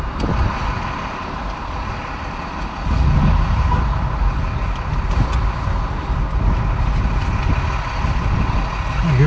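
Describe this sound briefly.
Vehicle engine idling, heard from inside the cab.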